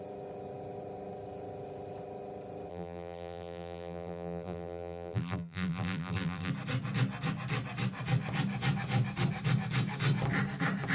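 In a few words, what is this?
scroll saw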